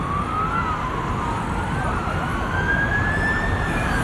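At least two emergency vehicle sirens wailing at once in slow rising and falling sweeps that cross each other, over a steady low rumble.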